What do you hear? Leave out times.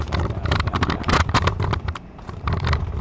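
Handling noise from a camera being moved about.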